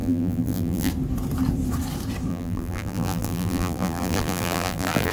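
Soft rustling and brushing of a small cloth dust bag being handled as a key holder is pulled out of it, with one louder, sharper rustle about four and a half seconds in.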